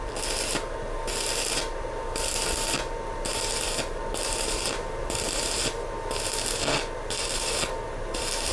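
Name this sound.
welding arc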